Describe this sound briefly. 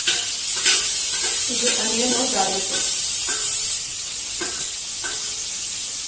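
Food sizzling steadily in hot oil in a deep pan on a gas stove while it is stirred, the spatula giving scattered light clicks against the pan. The food is being fried until golden.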